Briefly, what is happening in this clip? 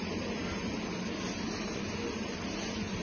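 A steady low drone from a running machine.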